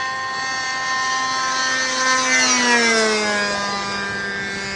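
Richmodel Spitfire 40 radio-controlled model plane's engine buzzing at steady throttle as the plane flies past. The sound grows louder toward about two and a half seconds in, its pitch drops between two and a half and three and a half seconds in as the plane passes, and then it fades.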